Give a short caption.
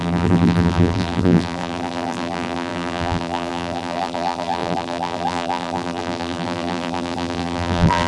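A rapid, steady series of short repeated chirping calls from a small animal in the background.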